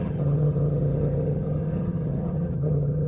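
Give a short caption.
Motorcycle engine idling.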